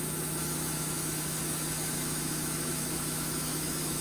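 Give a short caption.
Homebuilt sawmill's engine running at a steady, even speed.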